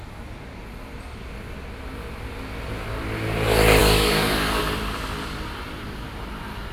Sitting in front of the temple, Sony PCM D50 + Soundman OKM II
11 September 2013, ~09:00